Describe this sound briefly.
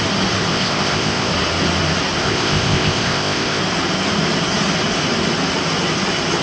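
2008 Palamides Delta 502 banding delivery and its print-finishing line running.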